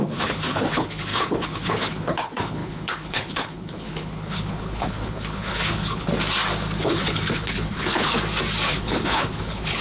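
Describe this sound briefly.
Dried, unfired clay roof tiles clacking and scraping against one another as they are set by hand in rows in a kiln for firing: irregular sharp clicks and knocks over a steady low hum.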